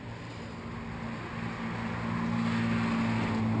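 A motor vehicle's engine hum, a steady low drone that grows gradually louder over the four seconds as it approaches.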